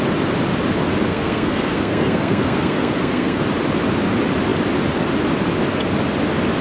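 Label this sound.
stream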